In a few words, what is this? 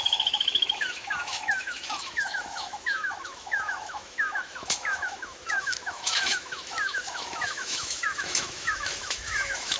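bird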